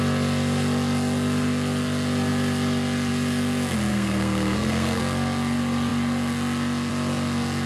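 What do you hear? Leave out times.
Mud truck engine held at high revs while its tyres spin in deep mud. The revs drop and climb back a few times.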